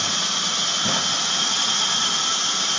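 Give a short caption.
Large vertical band saw running and cutting crosswise through a log: a steady high hiss with a constant high whine. A few short knocks of wood are heard now and then.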